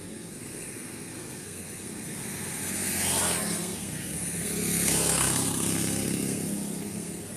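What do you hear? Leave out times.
Motorcycle engines running and passing on a road.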